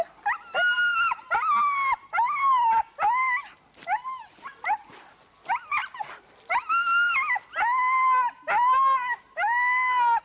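Siberian huskies howling and yelping in a rapid series of high, rising-and-falling calls, with a short lull midway. This is typical of sled dogs excited to run at a race start.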